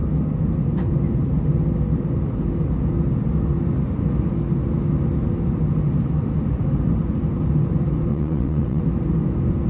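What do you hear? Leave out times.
Airbus A319's CFM56 jet engines at low thrust, heard inside the cabin as a steady hum and rush with no spool-up.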